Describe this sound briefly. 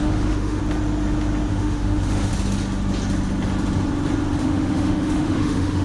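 Alexander Dennis Enviro200 single-deck bus heard from inside the saloon while on the move: the diesel engine runs under road noise and interior rattles.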